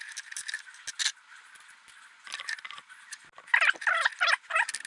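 Allen key unscrewing a screw from a Sovol SV06 3D printer's base: small metallic clicks and scraping, then a run of short squeaks in the last second and a half.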